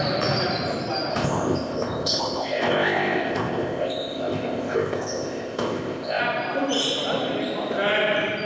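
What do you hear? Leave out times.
Basketball game in an echoing gym: a basketball dribbled on a hardwood court, sneakers squeaking in short high chirps, and players calling out to each other.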